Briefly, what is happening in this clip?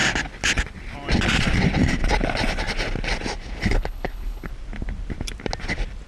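Handling noise from a handheld camera rubbing and knocking against the cabin lining of a small boat as it is moved about, with indistinct talk mixed in.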